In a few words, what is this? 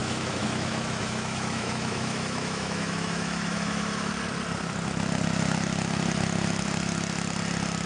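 sickle bar mower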